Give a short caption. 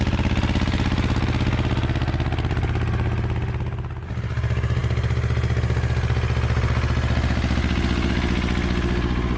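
Ursus C-330 tractor's two-cylinder diesel engine running loud while working a field, with a clear chugging firing beat.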